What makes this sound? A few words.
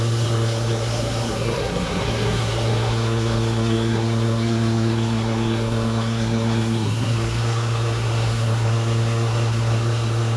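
lawn mower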